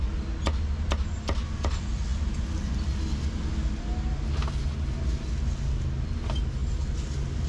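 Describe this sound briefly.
A meat cleaver chopping barbecued pork (char siu) on a thick round wooden chopping block, with many sharp chops at an uneven pace.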